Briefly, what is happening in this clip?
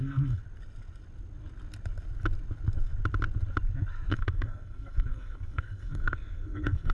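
Footsteps scuffing and crunching on a dry dirt trail as people walk slowly, with irregular sharp clicks and scrapes. Wind rumbles on the camera microphone throughout.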